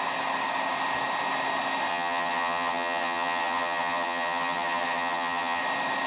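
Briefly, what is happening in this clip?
Handheld hair dryer running on hot, a steady rush of air with a constant high whine, blowing on a 3D printer's extruder to soften hardened PLA plastic clogging the hot end.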